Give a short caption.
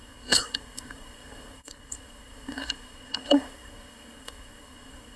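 Two sharp air rifle shots.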